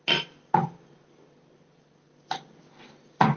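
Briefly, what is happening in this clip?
Wooden rolling pin and round wooden rolling board knocking as a half-cooked wheat-flour koki is rolled out again: a handful of sharp, irregularly spaced knocks.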